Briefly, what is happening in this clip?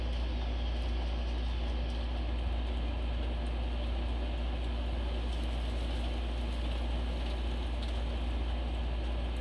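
Steady low background rumble with a faint constant hum, unchanging throughout.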